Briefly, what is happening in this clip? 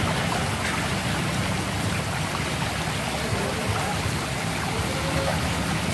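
Water from a small ornamental rock waterfall splashing steadily into a pool.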